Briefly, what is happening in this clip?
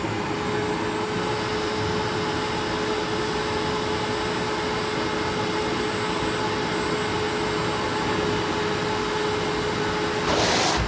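Small Shop-Vac wet/dry vacuum running through a clear hand extractor tool pressed into wet carpet, sucking disinfectant rinse and milk out of the carpet and pad.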